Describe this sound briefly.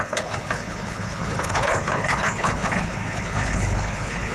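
Backhoe loader's diesel engine running steadily while the backhoe bucket digs into soil, with clusters of sharp cracking and crunching as clods and roots break and the loaded bucket is swung and dumped.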